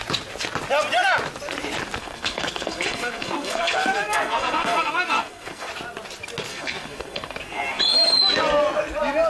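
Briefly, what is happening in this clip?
Players and spectators talking and calling out during a basketball game, with a ball bouncing on the concrete court.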